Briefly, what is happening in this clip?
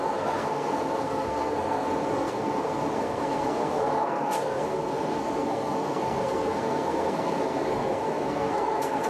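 Metre-gauge electric train running steadily, heard from the driver's cab, with a steady whine over the rolling noise.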